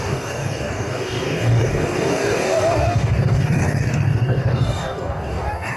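Slow, congested street traffic: motorcycle and scooter engines running close by, with cars moving among them. The engine rumble grows louder for a couple of seconds past the middle, over the murmur of a crowd.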